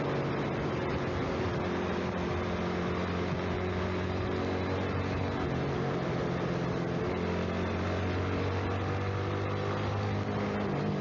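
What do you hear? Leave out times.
Single-cylinder underbone motorcycle engine running under way, its note drifting up and down with the throttle. Steady tyre and wind noise from the wet road runs underneath.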